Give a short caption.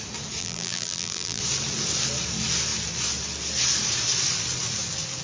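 Soaked sabudana (tapioca pearls) sizzling in a hot stainless steel pan while being stirred with a wooden spatula: a steady hiss that swells and fades with the strokes.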